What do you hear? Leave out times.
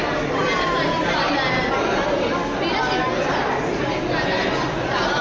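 Many students chattering at once in a classroom, a steady babble of overlapping voices with no single speaker standing out.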